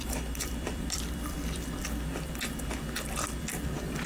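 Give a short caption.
Biting, crunching and chewing of honey-glazed fried chicken (Kyochon Honey Combo): many small sharp crunches.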